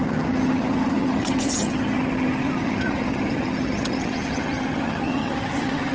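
Engine of a stopped vehicle idling steadily, with a brief hiss about one and a half seconds in.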